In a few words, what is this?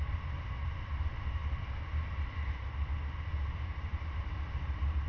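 wind noise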